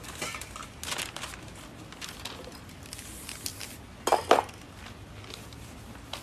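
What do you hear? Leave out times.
Aerosol spray-paint cans hissing in bursts, with several sharp metallic clinks as the metal cans are handled and knocked together or set down.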